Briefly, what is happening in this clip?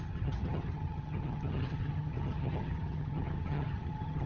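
Cabin running noise of an N700S Shinkansen train: a steady low rumble with frequent light clicks and knocks from the wheels and track.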